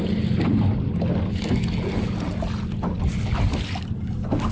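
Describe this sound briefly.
A boat motor running with a steady low hum.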